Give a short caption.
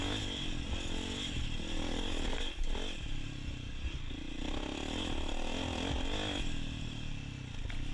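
Honda CRF250F dirt bike's single-cylinder four-stroke engine ridden hard off-road, its pitch repeatedly rising and falling as the throttle is opened and shut.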